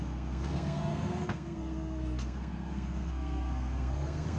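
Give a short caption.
Wacker Neuson 901S skid-steer loader's 50 kW diesel engine running hard, heard from inside the cab as the machine pushes a bucket of soil. Its note rises and falls with the load, and a few sharp knocks come through.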